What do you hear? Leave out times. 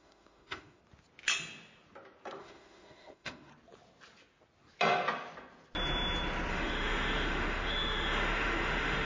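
A couple of sharp metal knocks.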